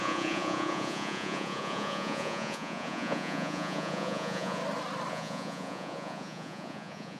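A motor vehicle's engine running nearby with a steady hum, fading away over the last few seconds as it moves off.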